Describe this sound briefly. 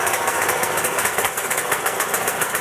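Suffolk 75G14 single-cylinder petrol engine running with a rapid, hard beat, driving a 240-volt induction motor as a generator that is loaded with a 100-watt light bulb.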